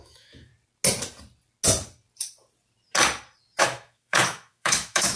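Casino chips clacking together as they are gathered off the felt and stacked: about ten sharp clicks, spaced irregularly at first and coming quicker near the end.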